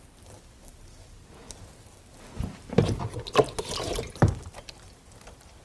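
A wet hand rubbing and patting damp Sculptamold, giving a short run of soft wet rubbing and slapping sounds about halfway through. The hand is smoothing the wet filler so its surface glazes over.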